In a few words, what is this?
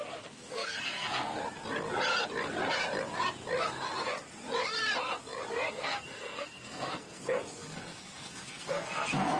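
pig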